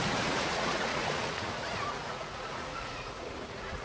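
Surf washing against rocks: a steady rush of water, swelling at the start and easing a little.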